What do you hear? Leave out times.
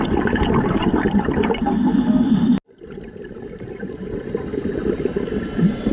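Muffled underwater rumble and gurgle of a scuba diver's regulator breathing.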